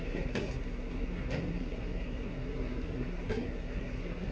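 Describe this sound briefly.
Peterbilt semi truck's diesel engine idling steadily.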